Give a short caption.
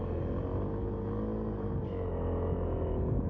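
Kawasaki KLX300's single-cylinder four-stroke engine running on a dirt track, its pitch rising and easing with the throttle. Wind buffets the action-cam microphone throughout.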